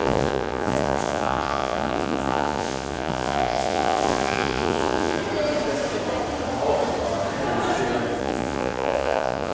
Berlin, Urbanstr., Nachbarschaftshaus - inner hall ambience
Sommerfest Nachbarschaftshaus (summer party at neighbourhood house), people of all ages from the neighbourhood gather here, the building also hosts a kindergarden. inner hall ambience.
Berlin, Germany, June 2011